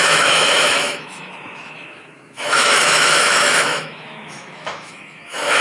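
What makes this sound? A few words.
puppy breathing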